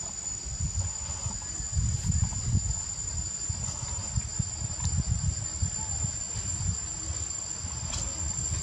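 Insects droning with a steady, high-pitched buzz, over a low, uneven rumble.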